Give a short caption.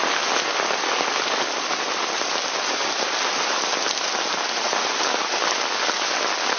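Hailstorm.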